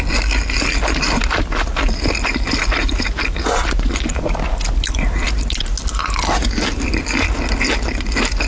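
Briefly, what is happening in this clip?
Close-miked chewing and crunching of sweet-spicy sauced boneless fried chicken, with mouthfuls of white rice, a dense run of irregular crunches and clicks.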